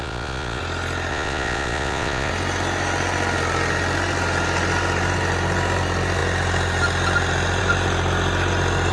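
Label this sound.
tractor engine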